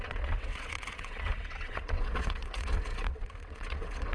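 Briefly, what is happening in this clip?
Cyclocross bike ridden hard over rough grass and leaf-covered dirt: tyres crunching on the ground and the frame rattling with frequent knocks, over a steady low rumble on the handlebar-mounted camera.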